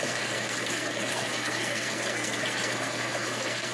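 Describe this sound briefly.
Steady trickle of circulating water in an aquaponics system, with a low steady hum underneath.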